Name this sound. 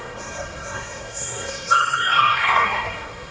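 dog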